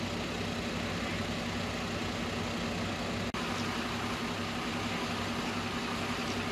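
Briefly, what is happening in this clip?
Fire engines idling at an incident scene: a steady, low engine hum.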